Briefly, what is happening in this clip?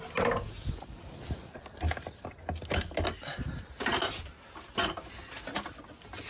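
A sailboat's wooden companionway hatch and boards being opened and handled: a string of sharp wooden knocks and clatters.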